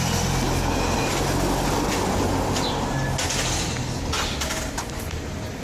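A road vehicle's low rumble fading away as it passes, followed by a few sharp clicks and short high bird calls.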